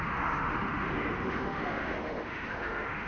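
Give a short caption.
Street traffic.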